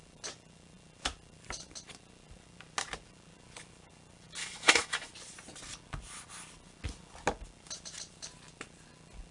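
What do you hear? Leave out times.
Irregular small clicks and taps of hands handling things at a desk.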